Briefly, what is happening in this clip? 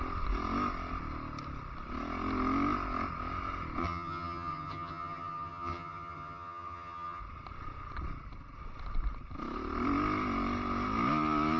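Enduro dirt bike engine revving up and down as it is ridden hard over rough ground.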